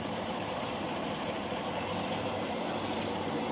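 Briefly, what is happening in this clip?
Dog food extrusion line running: a steady mechanical drone of the extruder's motors and drive, with a hum and a thin high whine held steady over it.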